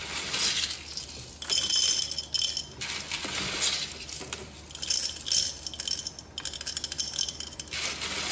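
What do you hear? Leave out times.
Expanded clay pebbles (LECA) dropped by the handful into a glass jar, clattering and clinking against the glass and against each other in irregular spells.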